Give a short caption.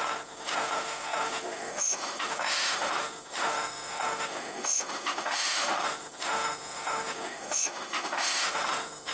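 Automatic headband and earloop mask folding machine running: fast mechanical clatter from its pneumatic cylinders and folding fingers, with short hisses of air.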